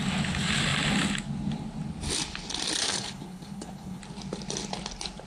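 Two short hisses from an aerosol spray can fired through a straw nozzle, about two and two and a half seconds in, with soft rustling before and small handling clicks after.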